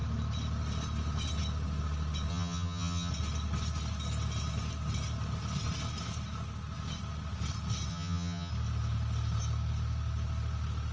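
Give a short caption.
Tractor diesel engine running steadily while it drives a rotavator through the soil.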